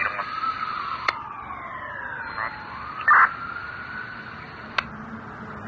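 A siren-like wailing tone gliding slowly up and down, with a few sharp clicks and a short loud burst about three seconds in.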